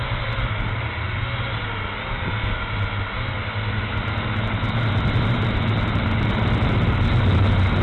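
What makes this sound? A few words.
drone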